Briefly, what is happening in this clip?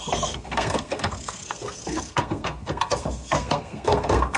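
Many Sakız-cross sheep's hooves clattering on a slatted loading ramp as the flock is driven up it: a dense, irregular run of knocks and scuffs that carries on without a break.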